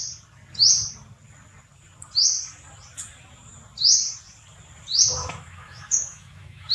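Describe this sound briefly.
A bird chirping over and over.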